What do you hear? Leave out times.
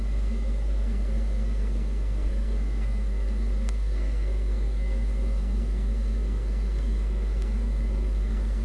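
A steady electrical hum with a faint hiss: a deep low drone with several constant higher tones over it, the kind of background noise a computer and its recording setup give off.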